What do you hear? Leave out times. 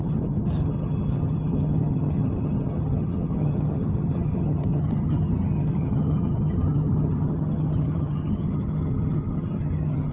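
Steady low rumble of road and engine noise heard inside a moving vehicle's cabin.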